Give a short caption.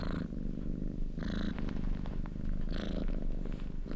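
Domestic cat purring steadily.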